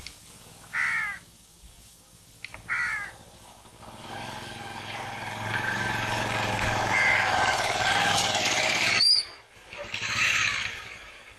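Crows cawing a few times, with a steady low rumbling hum that swells up in the middle and cuts off abruptly about two-thirds of the way through.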